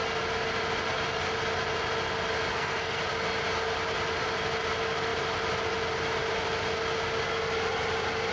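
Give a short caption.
Claas Lexion 760 combine harvester running steadily while unloading rice through its unloading auger.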